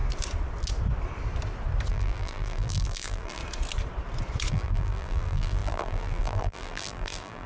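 Dry sticks snapping as they are broken by hand for kindling: a string of sharp, irregular snaps and cracks over a low rumble. The sound drops off abruptly about six and a half seconds in.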